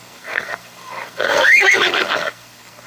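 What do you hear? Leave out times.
A horse whinnying.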